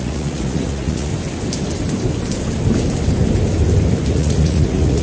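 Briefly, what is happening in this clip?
Steady rain falling.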